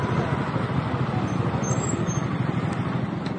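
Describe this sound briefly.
Motorcycle engine running at low speed as the bike rolls along slowly, a steady, fast-pulsing low rumble.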